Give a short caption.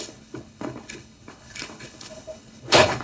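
Cockatiel pecking and tapping its beak on a hard plastic container lid: bursts of quick light taps.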